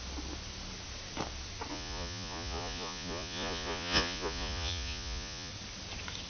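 Small furry pets moving and sniffing right at the microphone on soft bedding: scattered soft clicks and rustles, with one sharp click about three and a half seconds in.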